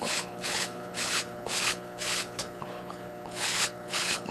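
Medium-hard Torino Pro palm wave brush swished through short wavy hair in repeated strokes, a bit under two a second, over a steady low electrical hum.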